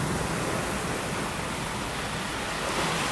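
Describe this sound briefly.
Heavy storm surf crashing.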